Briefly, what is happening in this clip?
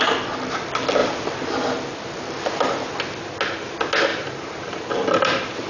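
Irregular plastic clicks and taps from hands working a cable and its black screw-cap cable gland into a weather station's plastic enclosure.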